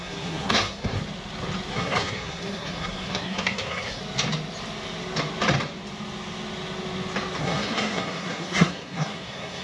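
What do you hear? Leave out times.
Hitachi hydraulic excavator's diesel engine running steadily, with scattered sharp knocks and clanks from the bucket and arm as it dumps wet mud and digs into the bank.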